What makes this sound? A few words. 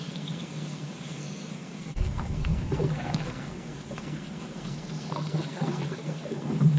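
kayak paddle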